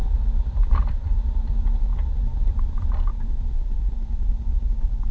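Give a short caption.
Low rumble of a car driving on a highway, heard from inside the cabin.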